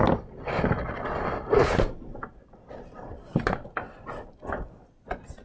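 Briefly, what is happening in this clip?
Handling noise from the camera being turned around and repositioned.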